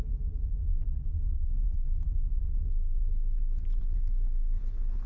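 Car driving, heard from inside the cabin: a steady low rumble of engine and tyres on the road.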